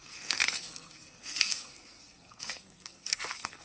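Hands digging and squelching in wet mud among grass, in several short, irregular bursts of squishing and rustling.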